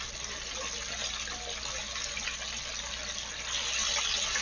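Chicken pieces deep-frying in hot oil, a steady sizzle that grows louder about four seconds in.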